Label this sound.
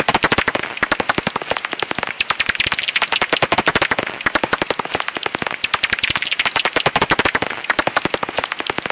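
bat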